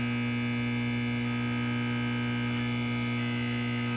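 A faint, steady electrical hum at one unchanging pitch with many overtones.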